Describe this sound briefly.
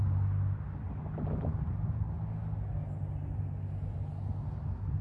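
Road traffic: cars and a pickup truck driving across the railroad crossing.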